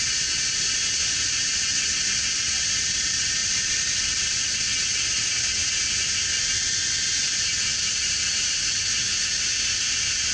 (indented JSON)
{
  "title": "水上, 桃米里 Nantou County - In the woods",
  "date": "2016-06-07 18:41:00",
  "description": "Cicadas cry, In the woods\nZoom H2n MS+XY",
  "latitude": "23.94",
  "longitude": "120.91",
  "altitude": "628",
  "timezone": "Asia/Taipei"
}